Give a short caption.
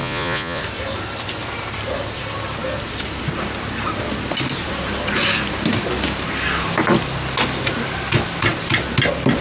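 Pestle pounding ingredients in a stone mortar.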